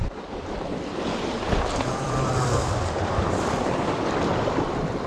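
Sea surf washing against a rocky shore, with wind buffeting the microphone.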